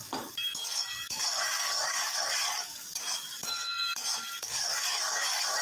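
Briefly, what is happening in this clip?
A metal ladle stirs mutton in a metal karahi, scraping and clanking against the pan over and over, and the pan rings after each knock. Underneath runs a steady sizzle from the meat cooking in bubbling fat and liquid.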